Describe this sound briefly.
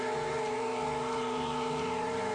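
Commercial lawn mower engine running steadily at one constant speed while mowing grass, heard close up from just above the engine.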